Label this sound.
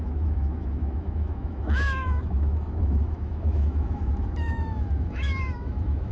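cat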